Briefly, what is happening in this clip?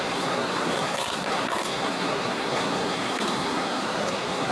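Steady rushing outdoor background noise with scattered sharp knocks of wooden poles being handled and set in place on a pole platform.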